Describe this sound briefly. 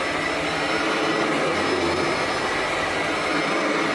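Royal commercial heavy-duty upright vacuum cleaner running steadily while it is pushed over carpet.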